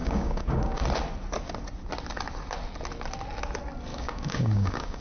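Plastic courier mailer bag being crinkled and torn open by hand: irregular crackling rustles of the plastic as it is pulled apart.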